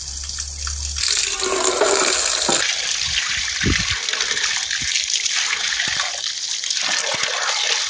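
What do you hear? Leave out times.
Water pouring and splashing over a lump of raw meat being rinsed by hand above a metal colander, irregular and spattering.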